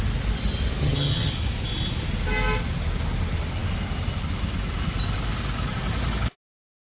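Road traffic with a steady low rumble, and a vehicle horn honking briefly about two and a half seconds in. The sound cuts off suddenly near the end.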